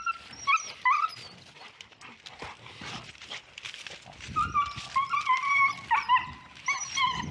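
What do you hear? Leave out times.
A dog whining and yipping at a high pitch in two bouts.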